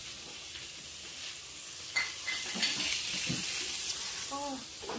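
Chicken pieces frying in hot oil in a pan, a steady sizzle, with a couple of sharp metal clinks about two seconds in. A brief voice near the end.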